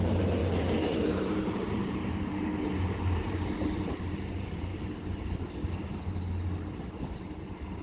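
Class 175 diesel multiple unit pulling out of the platform, its underfloor Cummins diesel engines giving a low drone with a steady higher tone over it. It grows gradually fainter as the train draws away.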